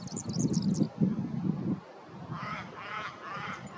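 Superb fairy-wren singing a fast, high reeling trill for about the first second, over a low rumble of wind buffeting the microphone. In the second half, a lower call is repeated three or four times by another animal.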